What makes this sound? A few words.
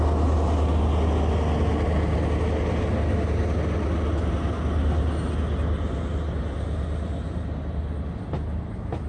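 diesel train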